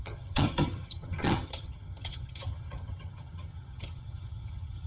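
An egg tapped against the rim of a frying pan to crack it: three sharp knocks in the first second and a half, then a few lighter clicks, over a low steady hum.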